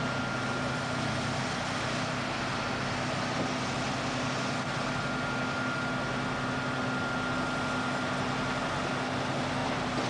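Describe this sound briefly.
Large hydraulic excavator, a Liebherr R992, with its heavy diesel engine running steadily under load and a thin high whine over the engine.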